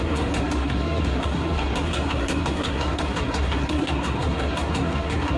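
Steady low mechanical hum with a fast, even ticking, about five ticks a second.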